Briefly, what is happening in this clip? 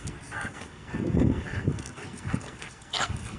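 Micro bully dog panting on a leashed walk.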